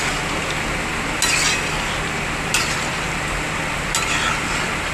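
A spatula stirring thick curry gravy in a metal kadhai, knocking sharply against the pan four times, about every second and a half, over a steady sizzle from the pan.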